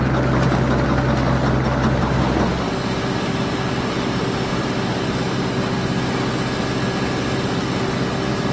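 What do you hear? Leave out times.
Grimme Cleanloader potato cleaner-loader running steadily, a deep engine hum under the noise of its conveyors.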